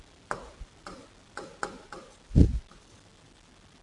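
Pen or stylus writing on an interactive display screen: light, irregular ticks and taps as a word is written, with one duller thump about two and a half seconds in.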